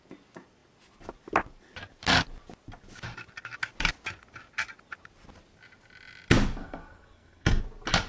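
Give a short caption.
Scattered small clicks and knocks of LEGO pieces handled with metal tweezers and pressed onto the model.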